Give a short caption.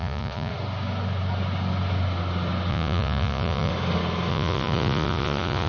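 Hino Dutro 136 HD light truck's four-cylinder diesel engine pulling steadily up a muddy climb, growing louder as the truck comes closer.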